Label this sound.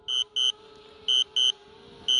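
drone controller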